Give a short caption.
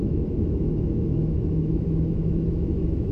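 Cabin noise of a Boeing 737-800 on the ground: the CFM56 jet engines and the airframe make a steady, loud, deep rumble.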